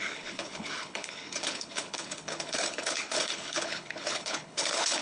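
Aluminium foil crinkling and rustling in small crackles as a foil-wrapped pudding mould is pushed down into a stainless steel pot. The rustle gets louder near the end.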